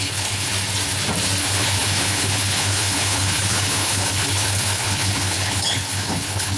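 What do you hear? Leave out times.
Marinated chicken breast pieces sizzling in hot oil in a wok, the hiss starting the moment they hit the pan and running steadily while chopsticks stir them.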